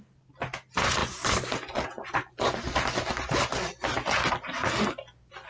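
Handling noise of craft supplies being moved about on a desk: a quick run of short, irregular rustles and scrapes that stops about four and a half seconds in.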